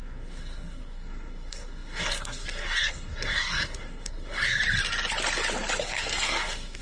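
Scraping and rustling close to the microphone as the fishing rod and spinning reel are handled, ending with two sharp clicks.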